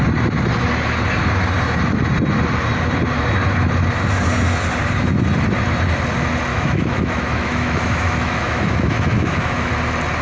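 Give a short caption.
Bus engine running steadily as the bus reverses slowly.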